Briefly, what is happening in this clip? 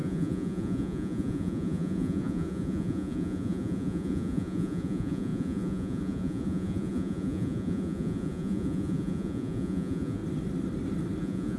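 Steady low drone of a jet airliner's engines and airflow heard inside the passenger cabin during the climb after takeoff.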